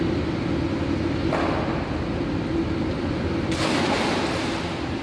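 A boy jumping into a swimming pool about three and a half seconds in: a sudden loud splash of water that fades over about a second, over a steady low hum.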